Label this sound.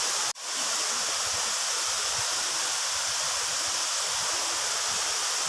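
waterfall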